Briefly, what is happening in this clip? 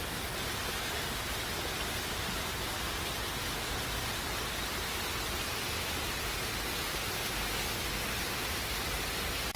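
Steady rain falling on leafy trees: an even, unbroken hiss.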